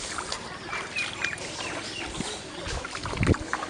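Footsteps in wet mud and shallow water, with two heavy low thumps about three seconds in.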